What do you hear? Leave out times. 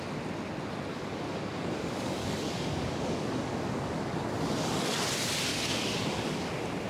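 Atlantic surf breaking and washing up the sand in a steady rush.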